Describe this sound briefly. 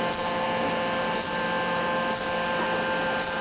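Forging machine with hydraulic press and electric-resistance heating running: a loud, steady machine hum made of several steady tones.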